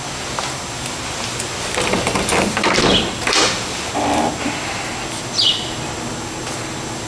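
A closet door being opened: a short rattle, then two sharp knocks about three seconds in as the door is handled, and a brief high falling chirp near the end.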